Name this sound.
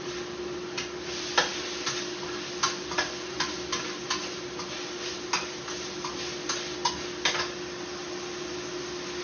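frying pan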